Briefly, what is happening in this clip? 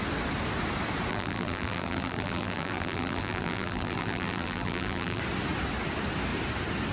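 Loud, steady rushing of a waterfall and whitewater rapids pouring through a narrow rocky canyon.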